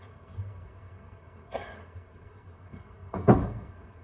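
A person coughing twice in a hushed arena: one cough a little under two seconds in, then a louder double cough near the end.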